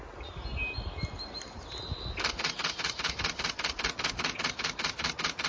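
Camera shutter firing in a rapid continuous burst, about six clicks a second for a little over three seconds, stopping suddenly near the end.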